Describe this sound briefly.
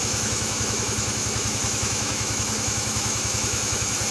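Large band sawmill running steadily while sawing Albasia (sengon) boards: a continuous machine drone with a fast, even low pulse and a constant high whine.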